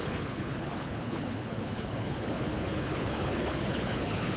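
Steady low roar of a high-pressure gas wok burner.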